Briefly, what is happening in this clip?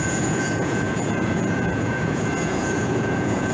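Intermodal freight train cars rolling past at steady speed: a continuous rumble of wheels on rail. A thin steady high tone runs under it, with short high squeals now and then.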